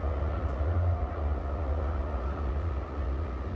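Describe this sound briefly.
Siemens SD160 light-rail car running along the track, heard from inside the car: a steady low rumble from the wheels and rails.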